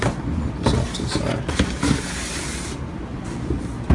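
Handling noise: scattered light knocks and clicks, with a brief papery rubbing hiss about two seconds in, as shoes and phone are moved around on a counter.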